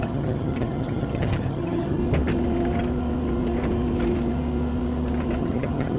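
Cat 309 CR mini excavator's diesel engine and hydraulics running steadily at working speed, with a steady hum of several tones. Scattered sharp clicks and knocks sound over it.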